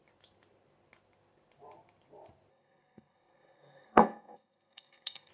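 Kitchen utensils being handled: light clicks and taps, with one sharp knock a little past three and a half seconds in.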